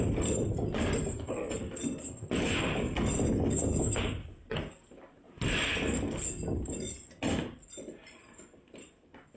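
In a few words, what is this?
punching bag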